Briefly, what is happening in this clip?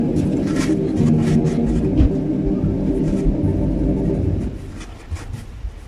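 Cotton T-shirt fabric rustling and brushing against the wooden screen-printing platen as it is pulled over the board by hand.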